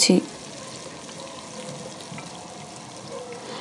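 Sliced onions and bay leaves frying in hot oil in a pot: a faint, steady sizzle.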